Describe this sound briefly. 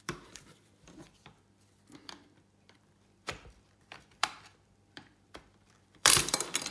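Plastic housing of a Flexi retractable dog leash being pried open with a screwdriver: scattered clicks and snaps of the plastic.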